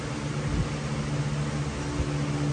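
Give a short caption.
A small motor running steadily with a constant low hum and no change in speed.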